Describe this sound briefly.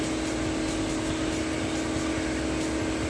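Steady machine drone with a constant hum and a hiss over it, unchanging throughout.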